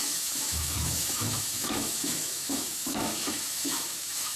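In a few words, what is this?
stirring spatula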